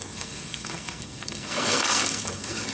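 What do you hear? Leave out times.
Rusty steel fuel tank from a 1965 VW Beetle being handled and tipped onto its edge.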